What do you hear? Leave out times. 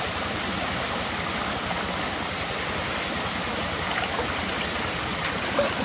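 Shallow rocky stream trickling and gurgling steadily. A few short clicks and small splashes sound over it.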